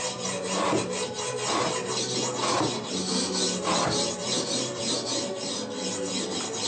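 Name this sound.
knife cutting rope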